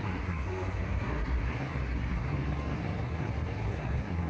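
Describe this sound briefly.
City road traffic: a steady rumble of car engines and tyres on the street alongside, swelling several times as vehicles drive past.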